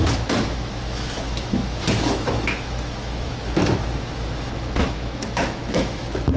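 Handling noises at a refrigerator: a series of sharp knocks and clicks as a plastic food container is taken out, then a louder run of clacks near the end as the container's clip-on plastic lid is pried open.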